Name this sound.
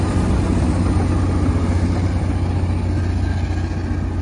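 bulldozer engine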